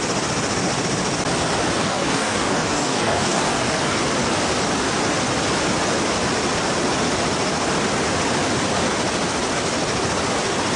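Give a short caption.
Steady rushing of river water below a vine suspension bridge, an even, unbroken roar.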